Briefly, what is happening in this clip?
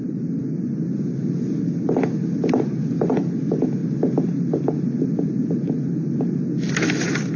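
Office room tone.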